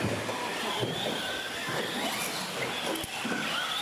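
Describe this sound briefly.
Several small electric radio-controlled UTVs racing on a concrete floor: high motor whines that waver up and down in pitch as they speed up and slow for the turns, with tyres squealing and the odd knock.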